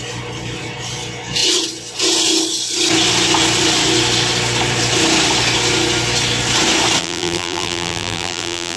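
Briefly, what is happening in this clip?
TAKYO TK3000 electric feed chopper running with a steady motor hum, its slicing and chopping blades shredding green plant stalks in irregular loud surges as they are fed into the hopper.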